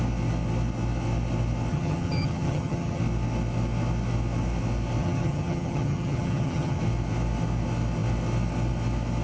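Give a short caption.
Outdoor air-conditioner condensing unit running steadily, its compressor humming under the condenser fan's rush. The R22 system is low on refrigerant and is drawing in a charge.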